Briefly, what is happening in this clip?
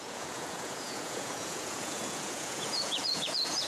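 Small birds singing in quick runs of short high chirps.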